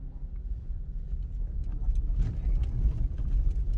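Car cabin noise on a rough, wet dirt road: a steady low rumble from the tyres and body that grows louder about halfway through, with scattered clicks and knocks as the car jolts over the unpaved surface.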